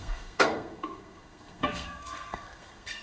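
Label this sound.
pan lid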